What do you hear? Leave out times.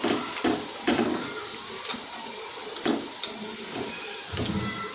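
Oil sizzling steadily as spinach besan rolls deep-fry in a kadai, while a wire-mesh skimmer scrapes and knocks against the pan several times as the rolls are lifted out.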